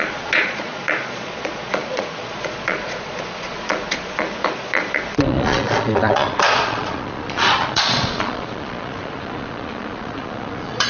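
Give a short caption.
Cleaver chopping on a chopping block.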